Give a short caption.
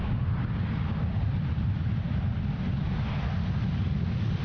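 Boeing 787-8 airliner's Rolls-Royce Trent 1000 jet engines running as the aircraft passes close by on the runway: a steady heavy rumble that swells to its loudest.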